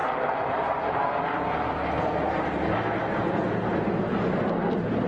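Jet noise from six Black Knights F-16 fighters flying a bomb-burst formation split overhead: a loud, steady rushing roar.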